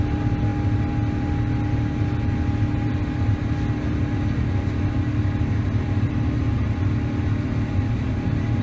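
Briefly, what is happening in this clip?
Cabin noise of an Airbus A350-900 in its climb after takeoff, heard beside the wing: the Rolls-Royce Trent XWB turbofans run at climb thrust as a steady roar with a deep rumble and a few held tones over it.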